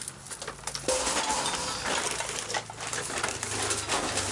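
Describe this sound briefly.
Scrap iron and other metal pieces clattering, knocking and scraping as they are handled and loaded into a van, with many irregular metallic knocks and rattles. Birds call in the background.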